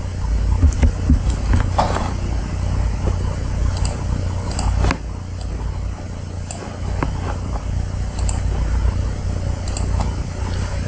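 Low steady hum with scattered light clicks from the computer's pointing device. There is a quick cluster of clicks about half a second in, then single clicks every second or two.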